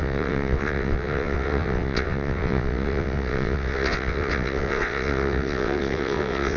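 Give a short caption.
Wind rushing over a bike-mounted camera's microphone, with steady tyre and road rumble, as a Brompton folding bike is ridden at race speed. A few faint clicks come through the noise.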